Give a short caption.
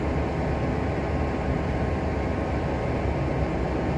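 Siemens SC-44 Charger diesel locomotive running while standing at the platform.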